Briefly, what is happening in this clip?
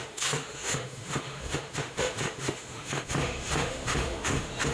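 A large kitchen knife chopping a vegetable into thin strips on a bamboo cutting board.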